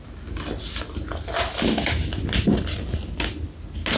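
A sheet of paper being folded by hand into a paper airplane: a few faint rustles and scrapes as fingers press and run along the crease.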